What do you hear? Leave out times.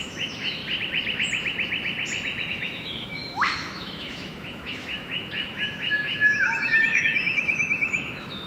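Birds calling in a garden.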